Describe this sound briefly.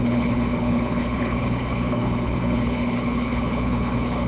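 Light single-engine airplane's piston engine and propeller droning steadily in flight, one constant pitch with no change in power.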